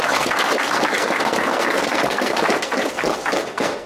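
A small crowd applauding: dense, quick hand claps that thin out near the end.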